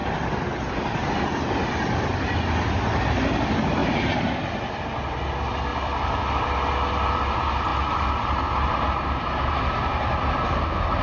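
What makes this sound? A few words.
passenger train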